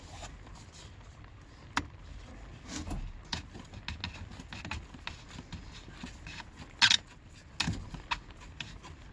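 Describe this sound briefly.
Metal clicks, clinks and rattles from handling flare-nut fittings and an adjustable wrench while a copper refrigerant line set is threaded onto a mini-split head unit.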